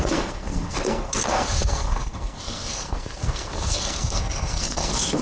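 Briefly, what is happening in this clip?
Cardboard shipping box and its inner packing being handled: irregular rustling, scraping and light knocks of cardboard as flaps are folded back and pieces are reached into and moved.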